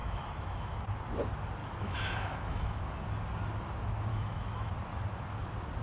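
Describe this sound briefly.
Golf club striking a ball off the tee.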